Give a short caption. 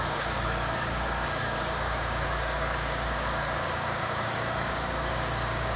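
Engine of a Wood-Mizer portable band sawmill running steadily at an even speed.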